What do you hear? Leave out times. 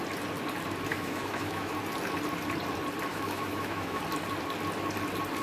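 Water pouring over a rock in a small cascade: a steady rush and splash of flowing water. A faint steady hum runs under it.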